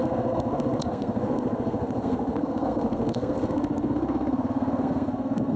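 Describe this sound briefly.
Kawasaki KLR650's single-cylinder four-stroke engine running steadily at low speed, its even beat heard from the helmet camera.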